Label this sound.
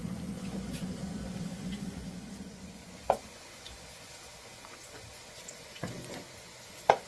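frying pan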